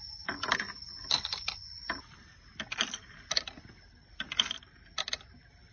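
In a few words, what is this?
water drops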